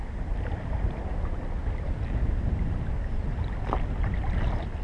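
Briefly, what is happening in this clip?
Wind buffeting the microphone in a steady low rumble, with choppy water lapping and splashing close by in scattered small slaps.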